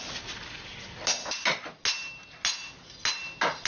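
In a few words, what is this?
hammer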